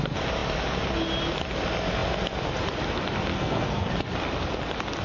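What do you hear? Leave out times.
Traffic on a flooded street in the rain: car and motorbike engines running, with tyres splashing through standing floodwater over steady rain noise.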